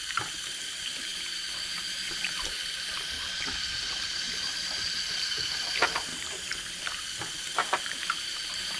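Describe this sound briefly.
Small LEGO Technic electric motor and its gear train running steadily with a high whine, driving a walker robot's legs.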